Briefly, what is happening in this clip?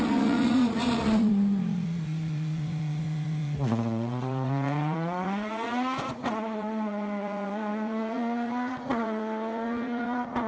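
Rallycross Honda Civic EP3's K20 four-cylinder engine under hard throttle, heard from inside the cabin, with revs climbing and dropping through a run of quick gear changes.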